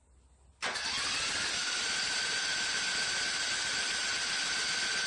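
Newly fitted V-twin engine on a riding mower catches suddenly about half a second in and runs fast and steady, loud, with a steady high tone over the engine noise.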